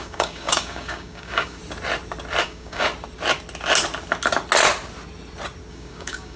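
Hand-cranked manual can opener cutting around the lid of a small can: a run of short metallic clicks and crunches as the key is turned, with one louder clack about four and a half seconds in.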